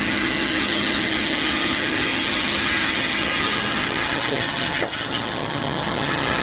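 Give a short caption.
Sawmill running: the saw and carriage at work on a log, a steady machine noise with a harsher, higher sawing sound swelling in stretches.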